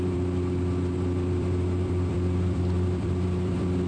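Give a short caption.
Cabin sound of a Bombardier DHC8-Q400's Pratt & Whitney PW150A turboprops and six-bladed propellers in flight: a steady deep propeller drone with several low hum tones over rushing air noise, unchanging throughout.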